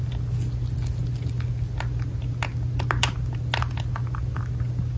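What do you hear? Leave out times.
A young rabbit chewing dry food pellets eaten from a hand, heard close up as a steady run of small crunchy clicks.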